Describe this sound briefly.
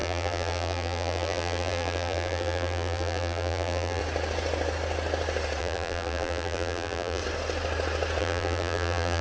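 Bulldozer's diesel engine running steadily with a low drone.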